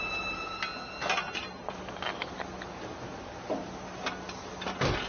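Scattered metal clinks and knocks as a steel wheel-hub backing plate and its parts are handled and fitted against the steering knuckle. The sharpest click comes about a second in, and a heavier knock comes near the end.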